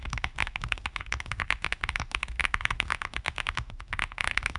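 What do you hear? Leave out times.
Modded Akko ACR Pro Alice Plus mechanical keyboard with a polycarbonate plate, Milk Cover Cherry-profile PBT keycaps and lubed, filmed Boba U4T 62g tactile switches, typed on in a fast, dense run of keystrokes.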